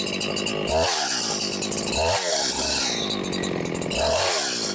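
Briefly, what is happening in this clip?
Husqvarna 372XP 70 cc two-stroke chainsaw running. It is revved in three quick blips.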